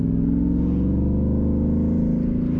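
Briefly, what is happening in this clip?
Whipple-supercharged Ford F-150's V8 heard from inside the cab.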